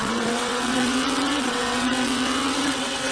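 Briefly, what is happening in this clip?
Open-cockpit sports-prototype race car's engine, heard onboard, running hard at high revs with a fairly steady pitch.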